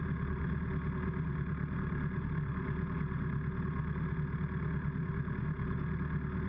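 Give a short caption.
Motorcycle engine and exhaust running.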